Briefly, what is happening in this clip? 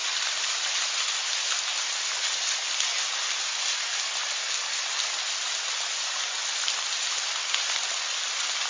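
Steady rain: an even hiss with many fine drop ticks.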